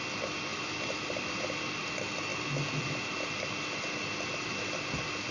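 Electric stand mixer running at a steady speed, its beater whisking eggs and sugar in a metal bowl into a cake batter, with a steady whine over the motor noise and a few faint ticks.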